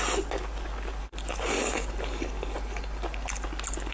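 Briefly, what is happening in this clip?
Close-up eating sounds of a tender, sauce-coated blood sausage being bitten and chewed: soft wet mouth noises and small clicks, over a steady low hum.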